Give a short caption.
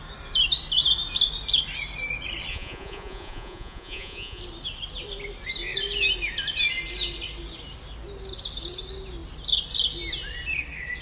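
Many birds chirping and singing at once, a dense chorus of short overlapping calls and trills that never pauses, over a steady low rumble.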